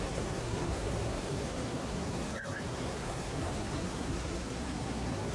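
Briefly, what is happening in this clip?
Sutherland Falls, a waterfall, making a loud, steady rush of falling and churning water as it plunges into a rocky pool.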